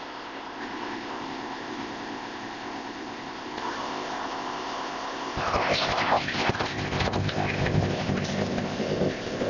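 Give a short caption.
Outdoor clips that change abruptly several times: a Nissan Patrol 4x4's engine running.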